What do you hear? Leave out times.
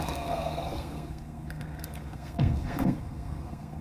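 Gloved hands pressing a brake caliper piston home by hand through its rubber dust seal: soft rubbing and handling noise, with a few short knocks from the cast-iron caliper.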